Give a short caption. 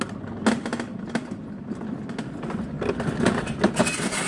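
A summer toboggan sled running down a steel trough, its runners rumbling and rattling with many small clattering knocks.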